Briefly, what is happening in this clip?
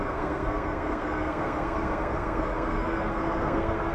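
Lyric Graffiti e-bike riding fast on pavement: steady wind and tyre noise with the electric motor's whine underneath.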